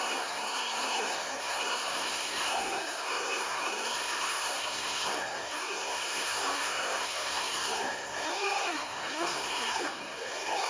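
Greenworks Pro 80V battery-electric chainsaw cutting through a green Bradford pear log: a steady electric motor whine whose pitch repeatedly dips and climbs back as the chain bogs under pressure in the wood. The dips come deeper and more often in the second half of the cut.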